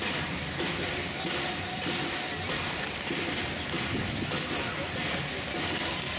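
Footfalls of many runners on an asphalt path, a dense patter of shoe strikes as a pack of runners passes. A steady high-pitched tone runs under it.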